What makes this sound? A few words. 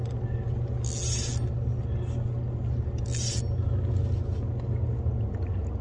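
trolling motor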